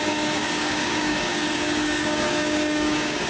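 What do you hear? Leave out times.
Biesse CNC router's spindle running steadily as it routs a wood panel: a steady whine over a dense rushing noise.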